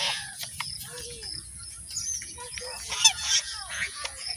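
Scattered bird calls: short, arching mid-pitched calls, with a quick run of high chirps about three seconds in.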